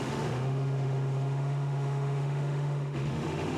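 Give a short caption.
Turbocharged 5.3 LS V8 of a methanol-fuelled Fox-body Mustang accelerating, heard from inside the car. The engine note climbs with two brief dips.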